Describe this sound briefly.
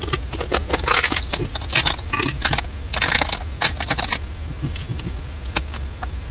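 Small parts handled on a workbench: many sharp clicks as small metal spring snap-fastener pieces and tools are picked up and set down, with several stretches of rustling and rummaging.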